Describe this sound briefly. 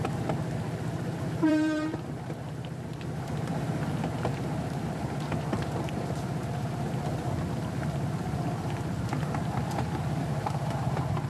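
Small 0-4-4 diesel-hydraulic miniature railway locomotive running steadily along the track, its engine giving an even drone.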